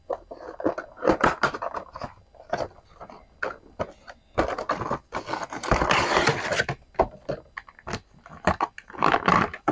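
Cardboard Funko Pop box and its plastic insert handled while a vinyl figure is taken out: a string of clicks, taps and crinkles, with a longer crinkling rustle about five to six and a half seconds in.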